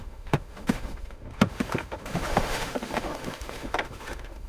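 Hollow knocks and thumps from a small wooden boat as someone climbs in, with a burst of water splashing and sloshing against the hull about two to three seconds in. Low wind rumble underneath.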